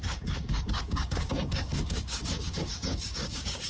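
Small brush scrubbing gel stain into the carved grooves of a wooden chair part, a quick run of faint rubbing strokes, several a second.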